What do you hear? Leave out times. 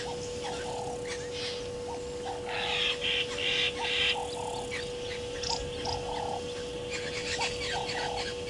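Wild animal calls.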